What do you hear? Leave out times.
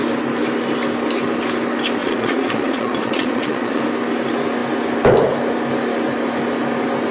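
A brush and metal candle mold clicking and tapping lightly as oil is brushed over the mold.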